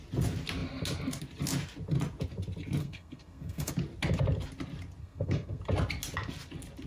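Fingers seating a small cable connector on a MacBook Pro logic board: irregular small plastic clicks and taps with soft handling rubs.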